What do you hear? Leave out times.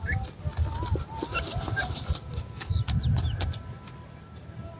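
Grey francolins dust-bathing in loose dry soil: rustling of dirt and feathers as they roll, with many short soft chirping and clucking notes, over a low rumble that comes and goes.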